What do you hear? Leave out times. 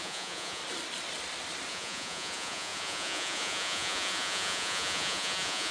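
Model train running on the layout's three-rail metal track: a steady rolling, rattling mechanical noise.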